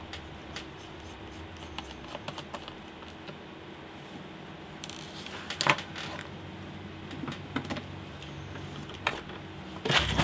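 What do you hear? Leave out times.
Small Phillips screwdriver turning out screws from a laptop's plastic bottom case, with light clicks and scrapes of the screws.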